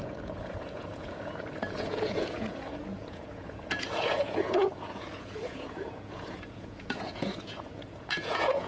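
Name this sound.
spoon stirring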